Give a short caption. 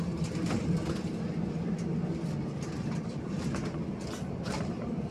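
Cabin sound of a BKM 321 trolleybus in motion: body panels and fittings rattle and knock, over a steady low hum from the electric drive.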